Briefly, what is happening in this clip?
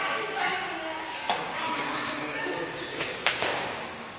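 Indistinct voices talking in a large echoing hall, with a few sharp thuds and knocks scattered through.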